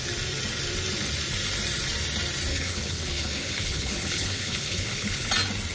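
Chicken and vegetables sizzling on a hot cast-iron sizzler plate, a steady hiss; one brief sharp clink about five and a half seconds in.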